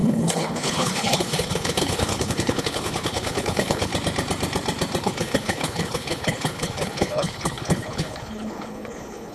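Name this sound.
diesel engine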